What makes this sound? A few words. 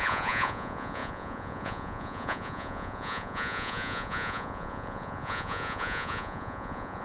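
ornithopter motor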